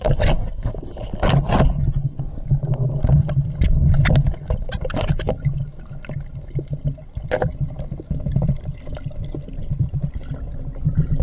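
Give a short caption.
Underwater sound picked up by a diver's camera while swimming: water rushing and gurgling around the camera, with many scattered sharp clicks and knocks and a faint steady hum underneath.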